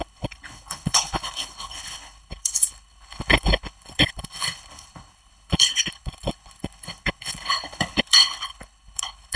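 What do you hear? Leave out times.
Cutlery on a plate: scattered sharp clinks and clacks, some in quick pairs, with a few longer scraping sounds as food is cut and picked up.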